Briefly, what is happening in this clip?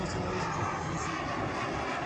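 An F/A-18E Super Hornet's twin General Electric F414 jet engines, heard as the jet passes slowly overhead gear-down in carrier (landing) configuration.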